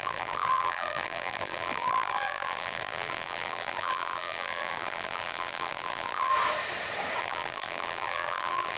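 Chickens clucking on and off, in short calls spread through. Near the end come two sharp metal clicks as the cooking utensil knocks against the aluminium pot.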